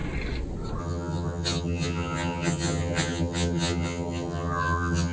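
A low room hum with scattered light taps and clicks throughout.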